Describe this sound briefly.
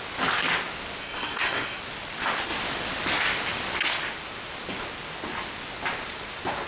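Footsteps walking on a hard floor.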